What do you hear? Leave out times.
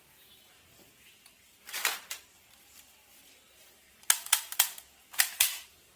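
Plastic toy pistol firing a string of shot sounds, about a dozen sharp bangs in all.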